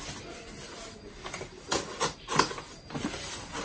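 Cardboard shipping box being opened by hand: a few faint, short rustles and scrapes of the flaps and packing, a cluster about two seconds in and another near the end.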